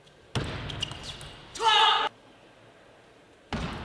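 Table tennis play in a large hall. A sudden burst of ball clicks and shoe squeaks starts about half a second in and fades. A player's loud shout of about half a second follows around two seconds in, and another sudden burst of play begins near the end.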